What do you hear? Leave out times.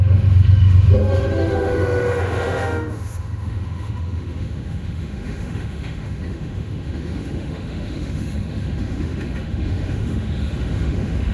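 Union Pacific freight train passing a road crossing. The GE diesel locomotives run with a heavy low hum and sound a horn blast that drops in pitch as they go by. A long train of covered grain hopper cars follows, rolling and clattering over the crossing in a steady, slowly building rumble, while the crossing bell rings.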